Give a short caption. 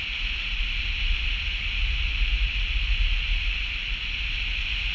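A car driving on a snow-covered highway: steady road and wind noise, a constant hiss over a low rumble.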